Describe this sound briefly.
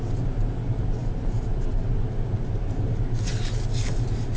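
Pages of a paperback picture book rustling and crinkling as it is handled and a page is turned.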